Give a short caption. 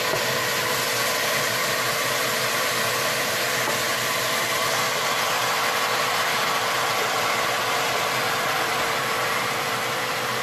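Sliced carrots and onions sizzling in a frying pan as a wooden spoon stirs and scrapes them, with a few light knocks of the spoon on the pan.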